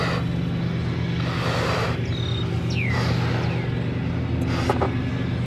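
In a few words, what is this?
balloon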